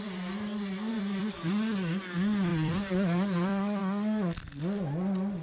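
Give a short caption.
Dirt bike engine revving hard, its pitch rising and falling quickly with the throttle.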